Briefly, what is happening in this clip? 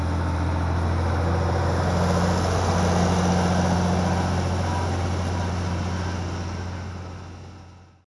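A John Deere tractor running steadily as it mows toward the microphone, its engine drone growing louder all the way.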